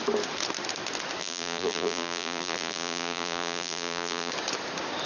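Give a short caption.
Small campfire of twigs and sticks crackling: many sharp pops and snaps over a steady hiss.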